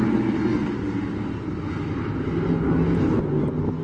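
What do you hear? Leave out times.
Engines of several dirt-track racing pickup trucks running hard around the oval, their pitch rising and falling as they lap.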